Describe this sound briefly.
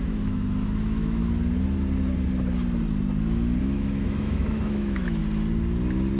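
Can-Am Maverick X3's turbocharged three-cylinder engine heard from the cab, running under load as the UTV crawls along a muddy trail, its pitch rising and dipping repeatedly with the throttle.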